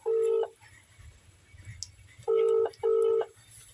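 Ringback tone of a phone call heard through a phone's speaker: a low steady tone in double pulses, one pair at the start and another about two and a half seconds in. It is the line ringing while the call waits to be answered.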